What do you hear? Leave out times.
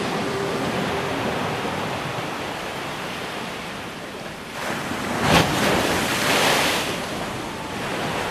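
Sea waves breaking and washing up a sloped concrete seawall, with a steady hiss of surf between three louder surges.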